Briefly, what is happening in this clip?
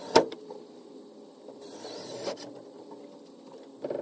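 Cordless drill driving self-tapping screws into a wooden board: short runs of motor whir.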